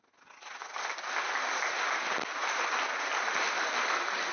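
Audience applauding. The clapping starts about half a second in and quickly swells to a steady round of applause.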